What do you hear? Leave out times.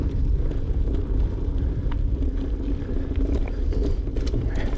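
GT Aggressor Pro mountain bike ridden along a dirt trail: wind rumbling on the microphone and tyres rolling over the ground, with frequent short clicks and knocks from the bike rattling over bumps.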